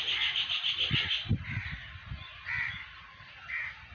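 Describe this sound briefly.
Several birds calling and chirping in the trees: many short calls.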